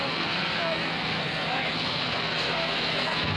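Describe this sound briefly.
Heavy diesel vehicles running steadily with a low engine hum, with people talking in the background.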